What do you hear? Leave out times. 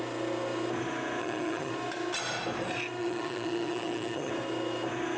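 Ironworker's motor running with a steady hum, while a steel plate is slid and positioned on its punch table.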